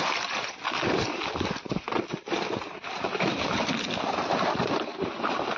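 Slow, careful footsteps crunching and rustling through dry fallen leaves and grass on loose soil going downhill. The steps come as an irregular series of crackly crunches.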